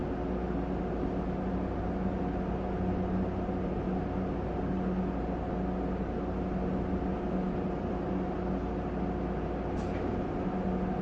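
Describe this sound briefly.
Inside the driver's cab of a Mexico City Tren Ligero light-rail train as it pulls into a station: a steady electrical hum with a couple of clicks.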